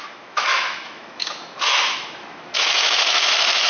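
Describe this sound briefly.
WE G39C gas-blowback airsoft rifle firing. A few short bursts come first.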